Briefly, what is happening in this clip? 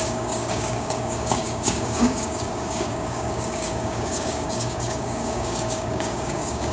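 A steady machine hum with a constant tone, with a few short thuds and slaps of boxing gloves landing during sparring.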